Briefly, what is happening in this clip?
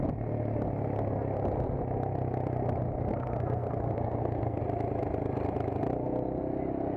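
Motorcycle engine running while riding along a dirt road, its pitch rising and falling with the throttle.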